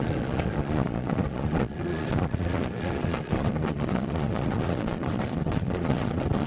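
Wind buffeting the microphone in irregular gusts over the low rumble of a moving vehicle and road traffic.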